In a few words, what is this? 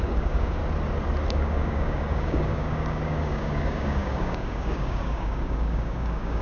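traffic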